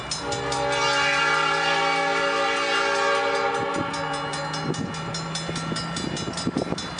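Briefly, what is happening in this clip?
Diesel locomotive's multi-tone air horn sounding two long blasts, a short one and a long one, the grade-crossing signal, as the train approaches.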